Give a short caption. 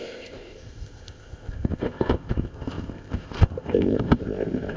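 Scuba diver breathing underwater through an open-circuit regulator.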